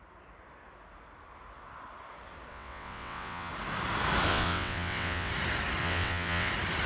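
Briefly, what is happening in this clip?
Amtrak Acela Express high-speed trainset passing through at speed.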